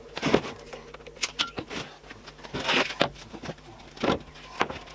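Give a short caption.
Plywood being handled on a table saw sled: irregular wooden knocks, clacks and short scrapes as the board is lifted, set down and slid against the fence.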